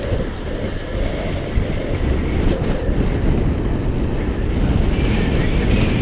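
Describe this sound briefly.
Wind buffeting the camera's microphone during paraglider flight: a loud, steady low rumble that swells and eases.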